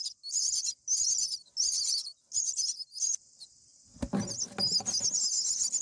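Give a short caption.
Common myna nestlings begging.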